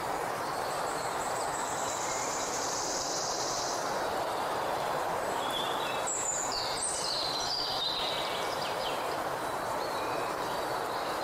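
Outdoor ambience: a steady background hiss, with a high buzzy trill about half a second in and a few short bird chirps in the middle.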